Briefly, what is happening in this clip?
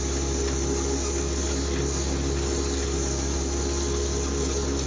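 Jacobsen HR-5111 rotary mower's diesel engine running at a steady speed while the machine is driven, a loud, even drone that holds without change.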